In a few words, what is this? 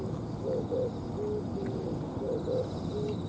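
dove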